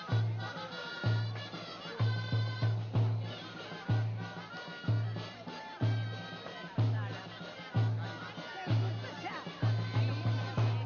SBG, Plaça - Festa Major, Grallers y Gigantes
Dia de Festa Major en Sant Bartomeu. Los grallers acompañan a los gigantes desde la parroquia municipal hasta la Plaça del Casal.
St Bartomeu del Grau, Spain, 24 August